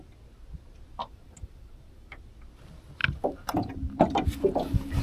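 Scattered light clicks and taps from handling a spinning rod and reel in an aluminium jon boat, sparse at first and more frequent in the second half. A faint steady hum comes in about two-thirds of the way through.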